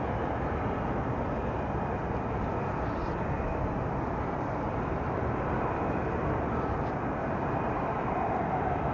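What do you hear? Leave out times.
F-35A Lightning II's single F135 turbofan running at taxi power: a steady jet rush with a faint whine.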